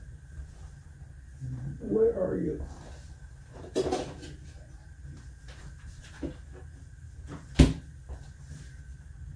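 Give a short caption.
Sparse kitchen handling noises over a faint steady hum.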